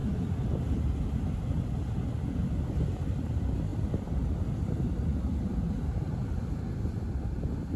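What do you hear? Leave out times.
Steady low rumble of a cargo ship's engine and propeller churning its wake, mixed with wind buffeting the microphone.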